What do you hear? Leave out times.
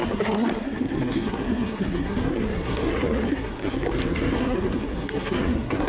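Wind rushing over the microphone while a mountain bike rolls fast down a rocky, gravel trail: steady tyre and wind noise, with a few sharp knocks and rattles as the bike hits stones.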